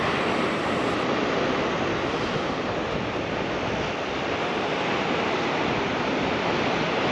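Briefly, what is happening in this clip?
Ocean surf breaking on a sandy beach, a steady wash of waves, with some wind on the microphone.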